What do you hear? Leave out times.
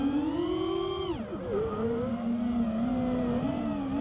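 Five-inch FPV racing quadcopter's Emax RB2205 2300 kV brushless motors spinning three-blade Dalprop 5x4.5 props.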